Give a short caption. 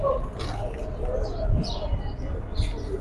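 Small birds chirping repeatedly in short calls.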